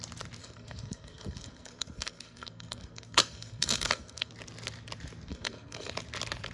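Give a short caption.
Trading cards in clear plastic top loaders and sleeves being handled: plastic crinkling and clicking.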